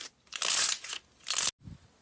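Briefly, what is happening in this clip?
Fingers poking into foamy slime in a plastic tub, each poke a short crackling, tearing pop.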